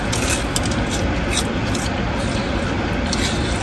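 People chewing battered corn dogs: faint, scattered crisp clicks and wet mouth sounds over a steady low hum inside a car cabin.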